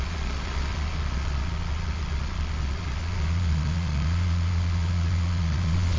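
Car engine revving as the driver tries to drive a mud-stuck front wheel out of a soft roadside verge. The engine note rises about three seconds in, holds, then drops back near the end.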